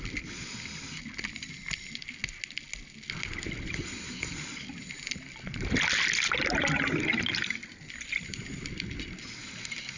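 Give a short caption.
Scuba regulator breathing heard underwater.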